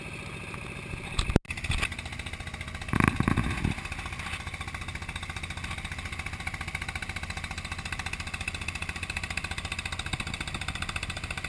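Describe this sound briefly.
Wooden river boat's motor running steadily as it travels, a constant drone with a couple of brief louder knocks and splashes.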